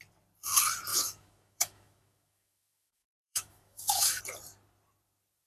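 Person biting and chewing juicy watermelon: two longer wet, crunching, slurping bites about three seconds apart, with short sharp clicks between them.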